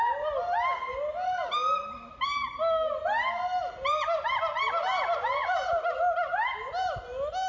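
Hoolock gibbons calling: a rapid, unbroken series of whooping notes that each rise and fall in pitch, several voices overlapping, thickest through the middle.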